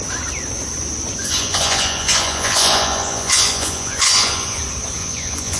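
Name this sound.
wire panel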